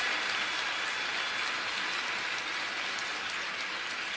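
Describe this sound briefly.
Arena crowd applauding, slowly dying away.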